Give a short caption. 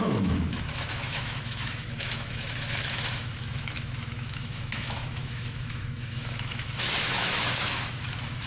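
Masking paper crinkling and rustling as it is handled and pressed against the panel, with masking tape pulled and pressed down.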